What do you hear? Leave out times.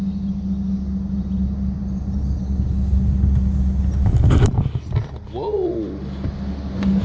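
Tow vehicle's engine running steadily with a low rumble while the jon boat rides its trailer down the ramp and into the water.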